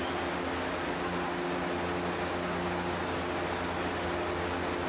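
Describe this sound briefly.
Steady low mechanical hum on a metro platform, with several steady low tones and no change in level throughout.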